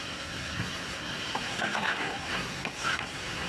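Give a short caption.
Spinach sizzling in olive oil in a non-stick frying pan while a wooden spoon stirs it. A steady sizzle runs under irregular scrapes and taps of the spoon against the pan.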